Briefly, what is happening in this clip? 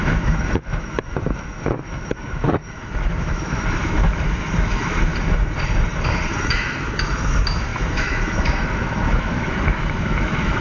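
Helicopter rotor wash and wind buffeting the microphone in a steady heavy rumble.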